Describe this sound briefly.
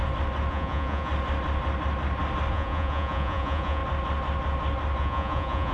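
MÁV M47-class (478 227) diesel locomotive engine.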